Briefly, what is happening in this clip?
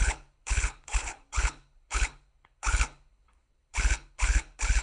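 Handheld electric tufting gun run in short taps of the trigger.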